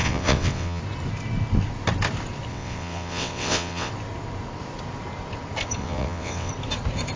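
Scattered metal clicks and rattles of a wire dog crate door being handled and latched in the back of a van, over a steady low rumble.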